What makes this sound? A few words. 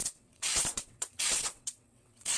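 airsoft gun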